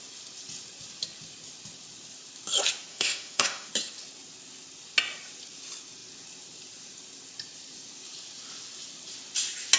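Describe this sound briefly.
Salmon patties frying in a nonstick skillet, a steady sizzle, while a metal fork clicks and scrapes against a stainless steel mixing bowl now and then as more of the mixture is scooped out.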